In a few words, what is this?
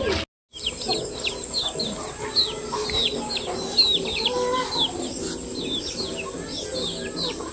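birds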